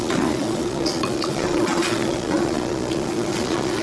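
A metal fork clinking against dishes a few times, short light clicks over the first two seconds, over a steady low hum.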